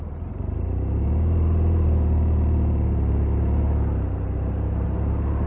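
Motorcycle engine pulling away and then running steadily under way. It grows louder over the first second or two, dips slightly about four seconds in, then holds steady.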